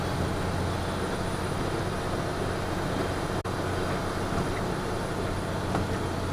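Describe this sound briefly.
Western Star semi truck's diesel engine running steadily in third gear direct, fully loaded on a long downhill, with tyre and road noise, heard from inside the cab.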